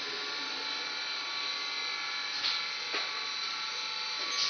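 Steady drone of workshop machinery running, with three light knocks in the second half as the aluminium diesel cylinder head is handled and turned over on the bench.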